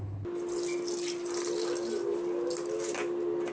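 Soaking water and soaked moong dal poured from a plastic bowl through a stainless steel mesh strainer into a steel bowl, splashing as the dal is drained. A steady hum runs underneath.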